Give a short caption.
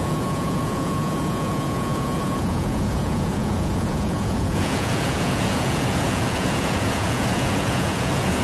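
Steady, loud roar inside the cargo hold of a C-17 Globemaster III in flight: its four turbofan engines and rushing air.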